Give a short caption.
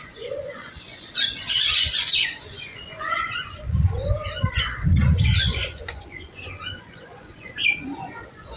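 Birds chirping and calling in short, scattered notes, faint.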